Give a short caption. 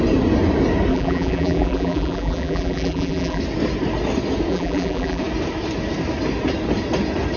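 Freight train cars, tank cars and covered hoppers, rolling steadily past: a continuous noise of steel wheels running on the rails.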